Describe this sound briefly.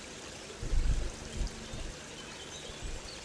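Steady rush of flowing water, like a stream.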